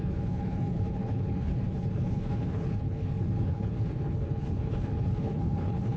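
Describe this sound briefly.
Boeing 777 jet engines heard from inside the cabin as the airliner rolls along the ground: a steady whine over a loud, even rumble.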